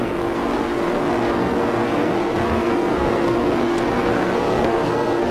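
Hot tub pump and jets running: a loud, steady hum over rushing, churning water.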